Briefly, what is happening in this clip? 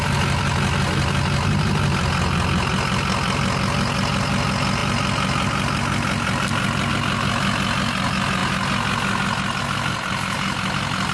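Ford 6.0 Powerstroke V8 turbodiesel running at idle.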